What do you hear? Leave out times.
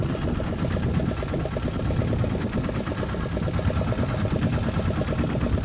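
Small fishing boat's engine running steadily with an even rhythm, over a constant rush of wind and sea.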